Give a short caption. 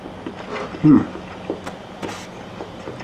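A person chewing and eating instant fried noodles with chopsticks, with scattered small clicks throughout.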